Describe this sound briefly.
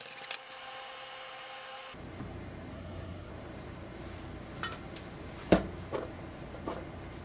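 Scattered light clicks and knocks of kitchen prep work.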